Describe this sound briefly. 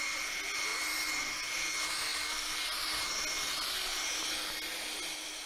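Electric rotary polisher running steadily with its buffing pad pressed on a painted plastic car bumper: a steady motor whine over the hiss of the pad on the paint, polishing out grime and fine scratches to bring up the gloss.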